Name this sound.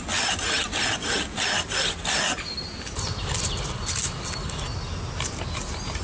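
wood rasp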